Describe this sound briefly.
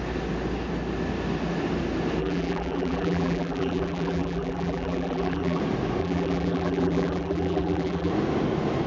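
Stockholm Metro C14 subway car running at speed, heard from inside the passenger cabin: a steady rumble of wheels on rail and running gear.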